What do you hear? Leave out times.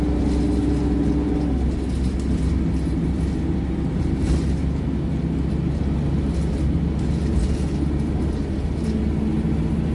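Scania OmniLink single-deck bus heard from inside the passenger cabin while driving: a steady engine and driveline drone with road noise.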